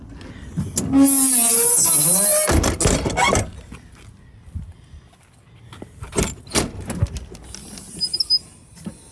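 Storage-bay doors on a bus-conversion motorhome being shut and opened: a squeal with a hiss for about a second and a half, then several clunks as a door shuts, and two sharp latch clacks a few seconds later, with faint rattling near the end.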